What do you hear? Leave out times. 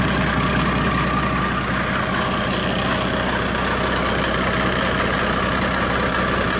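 Mercedes-Benz OM606 3.0-litre inline-six turbo diesel, newly fitted with an HX35 turbocharger, idling steadily just after starting. A faint steady whine sits above the engine's run.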